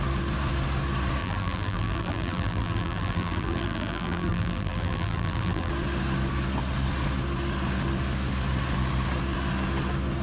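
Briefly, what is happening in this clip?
Vermeer CTX160 mini track loader's engine running steadily under work as it digs at a stump with its stump bucket.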